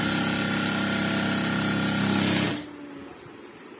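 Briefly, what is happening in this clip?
Jack F4 industrial lockstitch sewing machine running at a high speed setting, stitching steadily.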